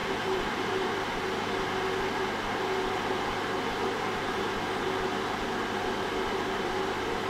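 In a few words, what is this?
room tone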